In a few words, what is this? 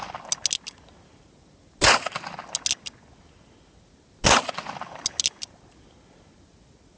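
revolver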